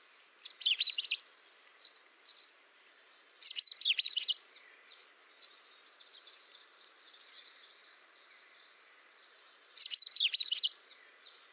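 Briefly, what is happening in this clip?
Small songbirds singing.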